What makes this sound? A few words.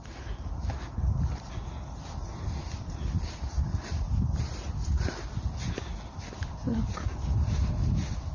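footsteps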